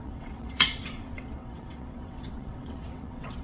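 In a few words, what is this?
cutlery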